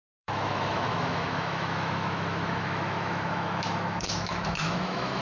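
Steady background hum. About four seconds in comes a quick cluster of sharp clicks and a crack, a drink can's pull tab being snapped open.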